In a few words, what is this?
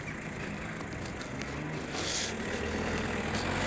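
car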